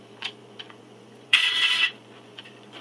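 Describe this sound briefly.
Scattered light clicks and handling noises from a small plastic toy helicopter and its remote being readied.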